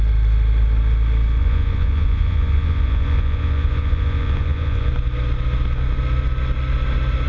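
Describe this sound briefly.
The engine of the vehicle carrying the camera runs steadily under load as it climbs a mountain road, its pitch slowly rising and falling. A heavy wind rumble on the microphone runs underneath.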